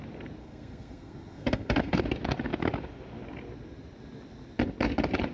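Fireworks going off: a quick volley of sharp cracks and bangs about one and a half seconds in, then another about four and a half seconds in.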